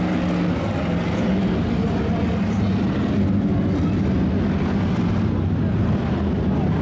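Racing car engines running together in a steady, loud din.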